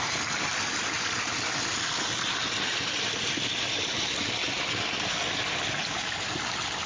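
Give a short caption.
Water pouring over a small stacked-stone waterfall into a garden pond and trickling down a rocky stream.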